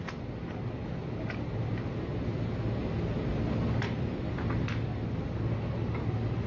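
Steady low hum and hiss with a few sharp clicks and clinks, about four, as the parts of a handheld pipe-welding heater tool are handled and fitted on a table.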